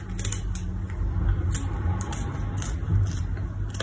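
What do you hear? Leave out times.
Kitchen scissors snipping through the fins of a slippery catfish: a string of short, irregular clicks and snips, over a low steady hum.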